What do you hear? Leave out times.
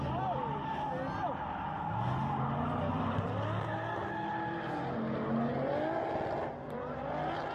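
A Chevrolet Camaro and another car drifting on a track: engines revving up and down again and again under a continuous screech of sliding tyres.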